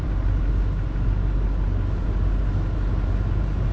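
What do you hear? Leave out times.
Vehicle driving slowly on a paved road, heard from a camera mounted on its hood: a steady low engine hum with tyre and road noise.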